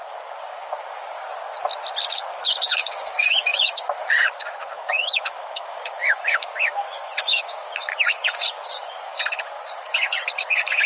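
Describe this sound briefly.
Birdsong: several small birds chirping and trilling in quick, overlapping phrases over a steady low background hiss.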